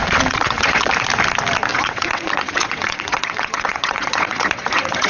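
Ringside crowd applauding, many hands clapping in a dense patter that is heaviest for the first couple of seconds and then thins a little.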